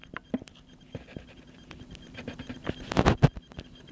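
Scattered small clicks and knocks, with a louder cluster of knocks a little after three seconds in.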